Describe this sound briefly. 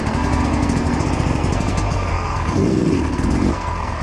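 Dirt bike engine revving hard, its pitch rising and falling over and over with quick throttle blips and brief lulls between them.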